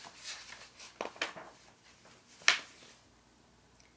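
A picture book's paper pages being handled and turned: a few soft rustles and one sharper, brief paper flick near the middle.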